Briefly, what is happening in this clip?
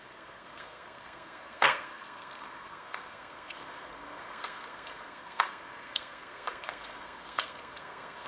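Playing-size tarot cards being dealt one at a time onto a cloth-covered table: a string of faint light taps and flicks.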